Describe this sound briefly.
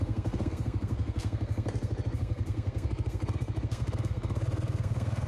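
Kawasaki D-Tracker 250's single-cylinder four-stroke engine running at low revs with a rapid, even pulsing beat.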